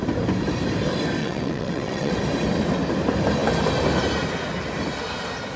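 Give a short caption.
Freight train's open-top hopper cars rolling past at speed.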